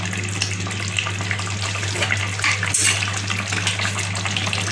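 Sukto, a milky Bengali vegetable curry, simmering in an open pan: soft bubbling with many small pops, over a steady low hum.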